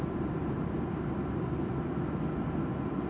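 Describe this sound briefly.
Jet airliner cabin noise heard at a window seat in cruise: the steady roar of the engines and rushing air.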